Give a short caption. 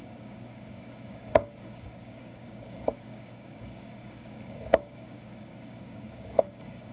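Chef's knife slicing straight down through a chilled puff-pastry palmier log, each cut ending in a sharp knock of the blade on the parchment-covered stone countertop.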